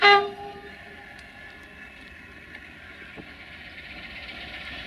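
One short horn toot, about a third of a second long, from a railway locomotive or railcar, over the steady sound of a diesel engine running, which grows a little louder near the end.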